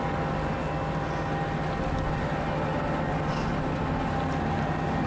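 Fishing trawler's diesel engine running steadily as the boat motors past: a constant drone with a few held tones in it.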